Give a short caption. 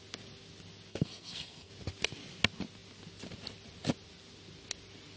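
Hands handling a shrink-wrapped metal trading-card tin.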